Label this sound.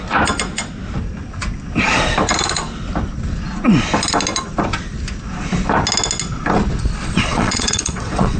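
ratchet wrench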